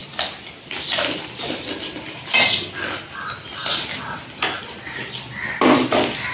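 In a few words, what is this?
steel tumbler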